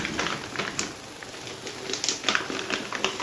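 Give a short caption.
Clear plastic bag crinkling and rustling in irregular crackly bursts as a computer case is slid out of it.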